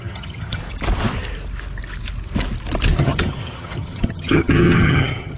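Paddling a plastic sit-on-top kayak: irregular splashes of the paddle in the water and light knocks against the hull. A short voice-like sound near the end.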